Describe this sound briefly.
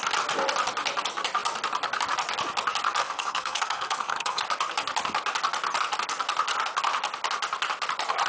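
A Colombian Paso Fino horse's shod hooves striking paving tiles in a rapid, even stream of sharp clicks as it is ridden at its gait.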